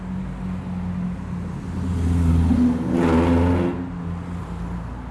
W Colorado Ave, Colorado Springs, CO, USA - Michael Garman Museum - former Pikes Peak Bank of Commerce
Zoom H4n Pro, dead cat used.